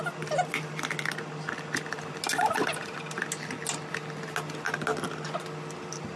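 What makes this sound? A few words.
kitchen utensils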